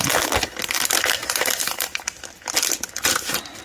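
Clear plastic packaging on a sticker sheet crinkling as it is handled and pulled open. The crinkling is densest in the first two seconds, with a few more scattered crackles around three seconds in.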